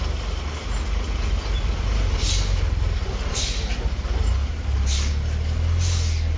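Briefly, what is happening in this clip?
Bus engine running and cabin noise heard from inside a bus going down a steep hill road: a steady low rumble with road and rattle noise.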